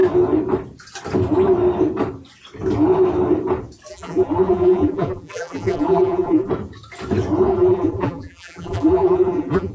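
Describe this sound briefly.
Samsung washing machine agitating its load.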